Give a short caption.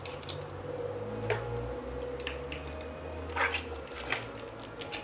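Water sloshing and splashing in a plastic tub as plastic clothespins are swished through it, with scattered sharp clicks and knocks.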